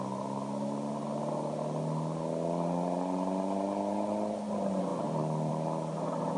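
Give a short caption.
Exhaust of a Peugeot 206 2.0 HDi four-cylinder turbodiesel under way.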